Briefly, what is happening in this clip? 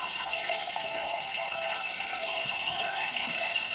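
Fiber laser marking machine running with its red aiming beam tracing the outline: a steady mechanical hum with a high hiss.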